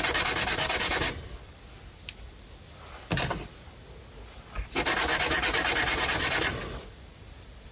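A small white plastic piece sanded on a hobby sanding stick: two bursts of quick, even rubbing strokes about two seconds each, with a single sharp click between them.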